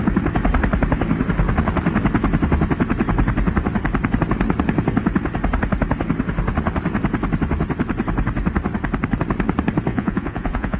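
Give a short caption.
Helicopter main rotor chopping in a fast, even beat, fading steadily as the helicopter flies away.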